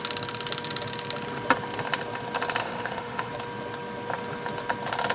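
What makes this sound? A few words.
stir stick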